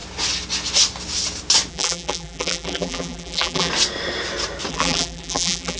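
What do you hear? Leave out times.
Tarot cards being handled and slid against each other: a string of soft clicks and rustles.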